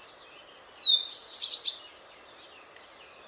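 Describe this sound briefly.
Common chaffinch (Fringilla coelebs) vocalising.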